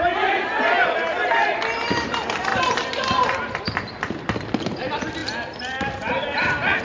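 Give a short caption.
Basketball bouncing on a hardwood gym floor during play, with a steady hubbub of players' and spectators' voices echoing in the gymnasium.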